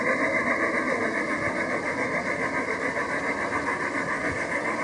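Garden-scale model steam locomotive running with its coaches: a steady high hum that pulses in an even beat of about four to five a second.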